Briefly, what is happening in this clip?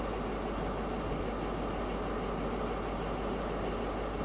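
A High Speed Train with a Class 43 diesel power car running on the line, a steady engine tone under the wheel noise, slowly fading. After a sudden cut, the Class 43 power car stands at the platform, its diesel engine idling with a steady low hum.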